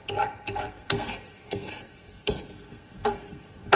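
A cooking utensil stirring shrimp and frozen mixed vegetables in a soy-based sauce in a hot skillet: irregular scrapes and knocks against the pan over a low sizzle as the sauce reduces.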